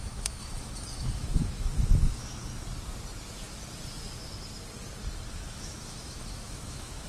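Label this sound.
wind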